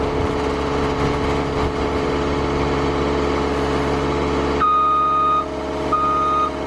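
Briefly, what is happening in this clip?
A John Deere 333G compact track loader's diesel engine running steadily.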